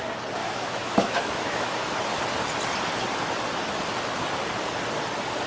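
Steady wash of ocean surf and wind, with one sharp knock about a second in, followed by a fainter one.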